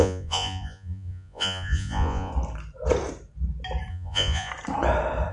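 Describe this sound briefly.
Close-up eating sounds: a metal spoon clinking and scraping in a ceramic bowl of noodle soup, with slurps from the spoon and noisy, irregular mouth sounds in between.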